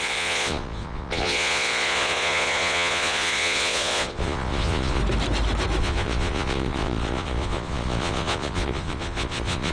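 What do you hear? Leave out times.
Rubbing and scrubbing on a car's bodywork during a hand wash, a scratchy sound made of many quick strokes.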